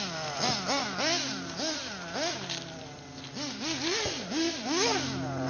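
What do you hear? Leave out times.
Nitro RC buggy engine, an RB Fire-11 in a D8 being run in, revving up and down over and over as the car is driven.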